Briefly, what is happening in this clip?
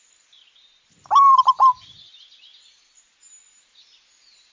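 Zebra dove (perkutut) cooing.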